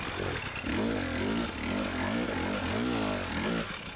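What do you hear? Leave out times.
Husqvarna enduro dirt bike engine revving up and down again and again under short bursts of throttle as the bike picks its way up a rocky, rooty trail in low gear.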